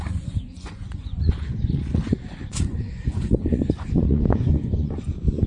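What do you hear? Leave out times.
Uneven low rumbling and scuffing of a hand-held phone microphone being carried over dirt ground, with footsteps.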